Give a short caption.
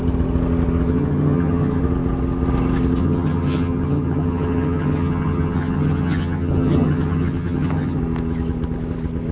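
Two-stroke snowmobile engine running at a steady speed while riding.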